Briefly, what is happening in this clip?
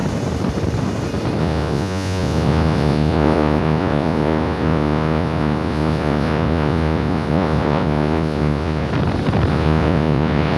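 Motorboat under way at speed, its engine drone mixed with wind buffeting the microphone in slow surges.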